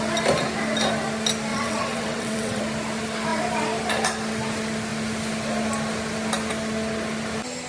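Steady machine hum from workshop machinery, with a few sharp metal clinks as a cast-iron brake disc is clamped in a lathe chuck with a chuck key. The hum's pitch steps up slightly near the end.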